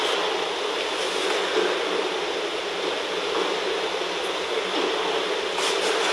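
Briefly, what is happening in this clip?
Steady background hiss of room noise picked up by a phone microphone, with a few faint clicks.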